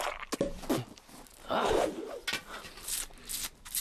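A wooden pole used as a toothpick, rubbed and scraped against the teeth: a run of short, irregular scraping and rubbing noises, the loudest a rough scrape about two seconds in.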